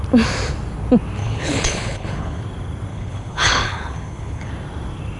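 A person's breathy sighs and soft exhaled laughs: four short breaths, some starting with a brief voiced note, the longest about three and a half seconds in.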